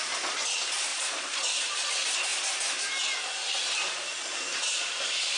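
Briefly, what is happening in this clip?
Replica 'Puffing Devil' steam road locomotive chugging along, its exhaust puffing and hissing from the chimney.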